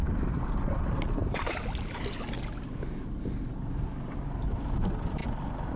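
Wind buffeting the microphone over a steady low rumble aboard a fishing boat, with a few light knocks, the loudest cluster about one and a half seconds in. The sound drops out for an instant near the end.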